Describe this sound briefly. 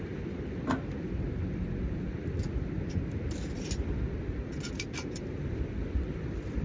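Metal tongs clinking against a campfire grill.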